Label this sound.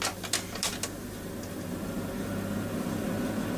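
test probes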